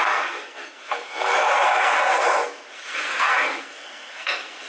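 Hand plane cutting shavings off a pine strip: three strokes, the last one short, then a single sharp knock.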